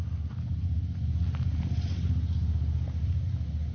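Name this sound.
rumble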